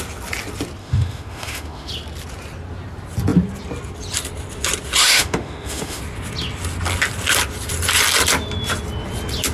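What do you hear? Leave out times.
Fresh ears of sweetcorn being husked by hand.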